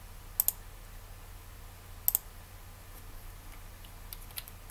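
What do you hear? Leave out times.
Sharp, scattered computer mouse and keyboard clicks.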